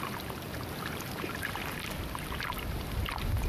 Freixiosa, Portugal
Freixiosa, Miranda do Douro, Portugal. Mapa Sonoro do Rio Douro Douro River Sound Map
19 February 2014